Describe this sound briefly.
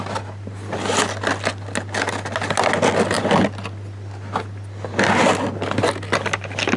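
Clear plastic display packaging of a die-cast model bus being handled and opened by hand.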